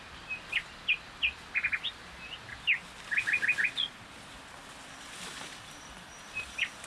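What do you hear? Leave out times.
Wild animal calls, frog- and bird-like: rapid high trills and short chirps, repeating in clusters.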